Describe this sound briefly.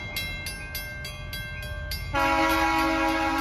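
Approaching EMD SW8m switcher locomotive: the diesel engine's rumble slowly grows louder as it nears.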